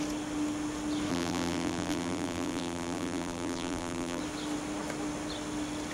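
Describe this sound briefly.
Outdoor ambience: a steady noisy background with a constant low hum, and short high bird chirps scattered through.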